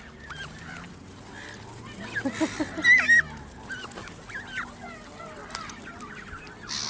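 A flock of Canada geese honking, many short calls overlapping, with a louder burst of honks about two and a half seconds in.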